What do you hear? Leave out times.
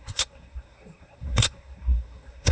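Computer mouse clicking.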